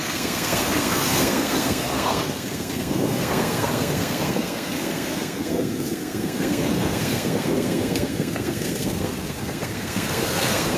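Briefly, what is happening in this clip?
Waves breaking and washing through foamy shallows, in loud rolling surges, with wind buffeting the microphone.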